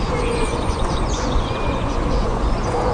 Birds (eurasian blue tit and european starling ) chirping in the park.
Recordred with Tascam DR-100 MK3
Sound posted by Katarzyna Trzeciak
województwo małopolskie, Polska, 4 April 2021